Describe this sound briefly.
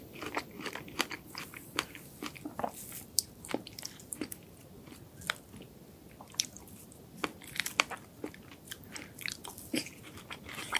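Close-miked chewing of chocolate sand cake with a crispy crunch layer inside: a running stream of small crisp crackles and wet mouth sounds.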